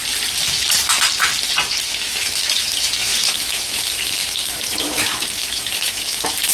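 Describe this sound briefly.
Beef intestines and rice cakes sizzling steadily on a tabletop grill pan, with a few scattered clicks as a spoon and chopsticks tap against the pan.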